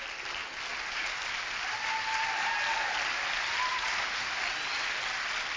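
Audience applauding in a lecture hall, swelling over the first two seconds and then holding steady.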